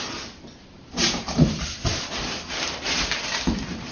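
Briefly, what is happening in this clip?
Cardboard boxes being dragged across a concrete floor and handled: scraping and sliding, with cardboard rustles and a few knocks.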